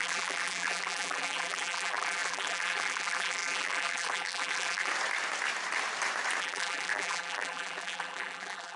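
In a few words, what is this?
applause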